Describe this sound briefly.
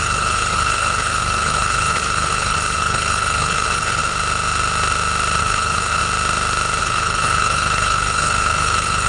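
Steady hiss with a constant high-pitched whine and a low hum that never changes: recording or transfer noise rather than sound from the scene.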